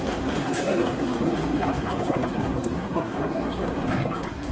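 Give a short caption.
A diesel train on the move.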